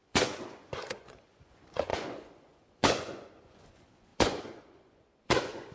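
Shotguns firing: five loud shots spread a second or so apart, each with an echoing tail that fades away, and a few fainter shots between them.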